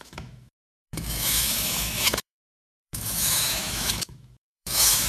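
Metal blade slicing down through a block of packed kinetic sand: repeated gritty hissing strokes about a second long, each ending in a sharp click, with dead silence between them.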